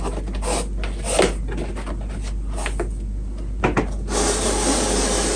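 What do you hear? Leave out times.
Hands handling a black leather sneaker: soft rubbing and scattered small clicks and taps.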